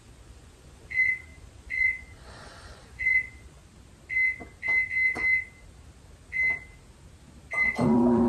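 Microwave oven keypad beeping as its buttons are pressed: nine short, high beeps at uneven intervals, several in quick succession in the middle. Near the end the microwave starts up with a steady hum, set to heat the food longer.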